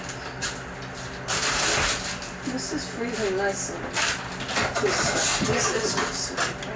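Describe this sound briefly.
Kitchen handling sounds: scattered knocks, clatters and rustles of dishes, containers and food being moved on a counter.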